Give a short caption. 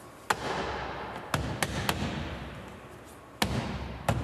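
Plastic door trim panel being pushed and struck into the door frame, its retaining clips snapping home. About eight sharp snaps and knocks come at uneven intervals, each with a short thud from the panel.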